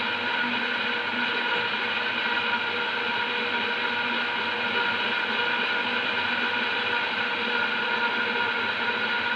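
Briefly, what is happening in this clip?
Electric countertop blender running steadily at constant speed, beating eggs into a froth; a loud, unbroken motor whine.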